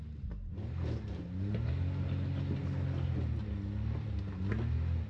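Side-by-side UTV engine revving up and down in repeated throttle bursts as it climbs a rocky obstacle, with a sharp knock about four and a half seconds in.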